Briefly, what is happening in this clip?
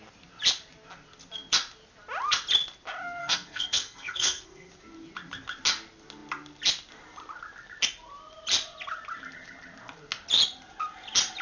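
Male budgerigar courting and mounting a finger, giving a soft warbling chatter broken by frequent sharp clicks.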